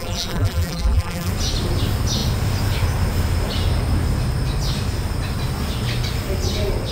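A cat eating and chewing: short crisp crunches recurring irregularly, roughly twice a second, over a faint steady background hum.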